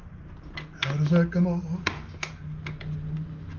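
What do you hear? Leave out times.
Scattered small clicks, taps and clinks of a screwdriver and hand tools working at a push mower's metal and plastic parts, over a steady low hum.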